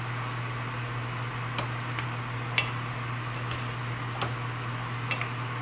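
A cooking spoon knocking and scraping against a stainless steel pan while chicken livers and vegetables are stirred, giving about eight scattered sharp clicks over a steady low hum.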